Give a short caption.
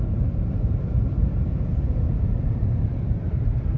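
Steady low road and tyre rumble inside a car cabin as the car coasts in neutral at highway speed, its engine only idling.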